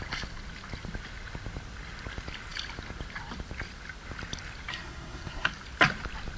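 Kayak paddling: paddle blades dipping and splashing, water dripping off the shaft, and many small ticks of drips and splashes throughout. A sharper, louder splash comes about five and a half seconds in.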